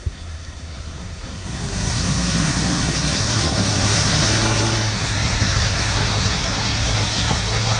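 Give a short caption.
Ford F-250's 6.2-litre V8 pulling away while towing a heavy load, its low engine note steady under the noise.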